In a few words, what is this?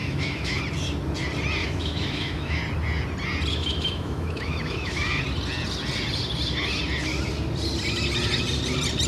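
birds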